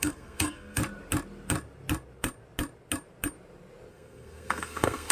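A hammer knocks ten times on a metal ID card cutter at a steady pace of about three blows a second. After a short pause, metal parts clatter briefly as they are set in place.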